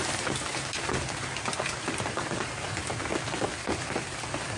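Light rain dripping: scattered faint taps on a plastic raincoat and wet leaves, a few each second, with louder taps about a second in and again about three and a half seconds in.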